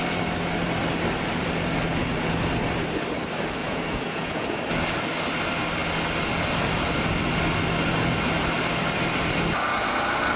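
Motorcycle riding at highway speed: a steady engine hum under heavy wind rush over the windscreen. The sound shifts abruptly twice, where different stretches of riding are joined.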